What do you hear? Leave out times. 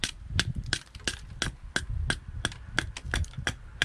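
A large knife chopping repeatedly into a birch blank braced on a wooden block, roughing out the shape of a spoon.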